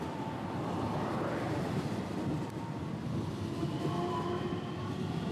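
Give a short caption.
TRA EMU700 electric multiple unit pulling out of the platform.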